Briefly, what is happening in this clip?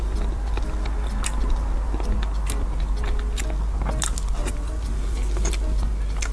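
Close-up eating sounds of someone chewing soft matcha cream cake: wet mouth and lip smacks with scattered sharp clicks, including the spoon at the mouth.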